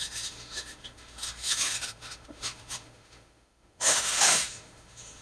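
Aluminium foil crinkling and rustling as it is folded and crimped around a pan by hand. A brief lull comes about two-thirds of the way through, followed by the loudest crumple of the foil.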